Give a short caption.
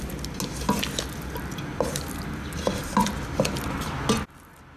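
Wooden spoon stirring cooked beef cubes in rendered fat in a steel pot: wet squishing with irregular knocks and clicks of the spoon against the meat and pot.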